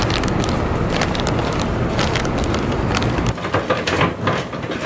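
Outdoor street ambience with footsteps and the rustle of a carried shopping bag. About three and a half seconds in it changes to quieter indoor sounds of groceries being handled at an open refrigerator, with light knocks and rustles.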